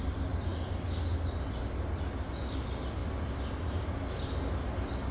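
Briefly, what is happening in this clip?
Steady low rumble of an approaching Amtrak diesel locomotive, with a bird chirping over and over above it.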